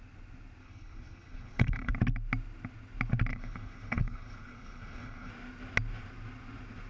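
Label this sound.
motorcycle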